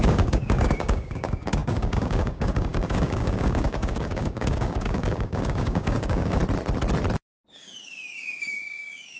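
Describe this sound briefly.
Dense, loud crackling of fireworks.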